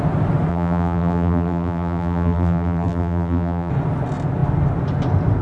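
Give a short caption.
Steady low rumble of a car driving at road speed, heard from inside the cabin: engine and tyre road noise.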